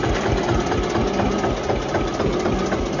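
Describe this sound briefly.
Eicher 485 tractor's diesel engine running steadily with even, rapid firing pulses.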